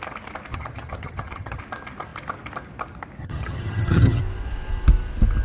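Crowd applauding, thick fast clapping, which stops abruptly about three seconds in and gives way to a loud low rumble.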